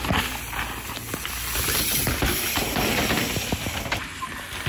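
Downhill mountain bike passing on a steep dirt trail: tyres skidding and crunching on loose dirt, with the bike clattering over roots in a string of short knocks. One sharp knock comes just after the start.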